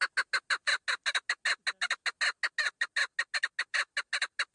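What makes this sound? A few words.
chukar partridge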